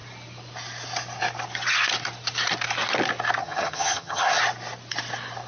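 A glossy paper page of a spiral-bound desk calendar being flipped over on its wire binding: rustling and scraping with a few sharper clicks, loudest about two and three seconds in.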